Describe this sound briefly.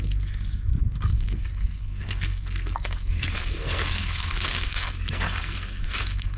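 Shallow water splashing and sloshing in many short strokes.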